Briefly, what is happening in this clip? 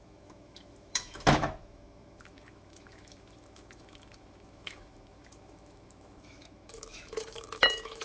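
Milk poured in a thin stream into a glass mixing bowl and whisked into batter, a little at a time. There are light ticks early on and a few sharp taps on the glass bowl.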